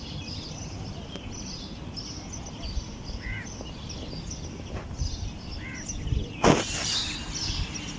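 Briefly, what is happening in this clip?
Small birds chirping over and over in short high calls, faintly, over a low steady background noise.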